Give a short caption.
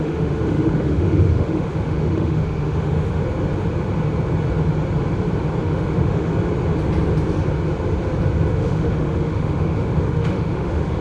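GT6M low-floor tram running, heard muffled.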